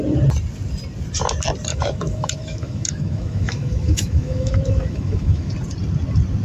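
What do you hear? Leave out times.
Steady low road and engine rumble heard from inside a moving car's cabin, with scattered light ticks now and then.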